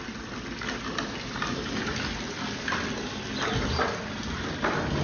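A stream of water pouring into a partly filled plastic tub, a steady splashing hiss with a few brighter splashes.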